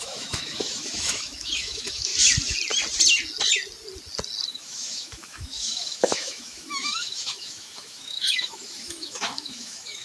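Birds chirping and calling, with a short high trill that recurs every few seconds and some cooing. Scattered soft knocks come through, one sharper knock about five and a half seconds in.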